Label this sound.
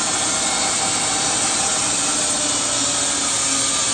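band sawmill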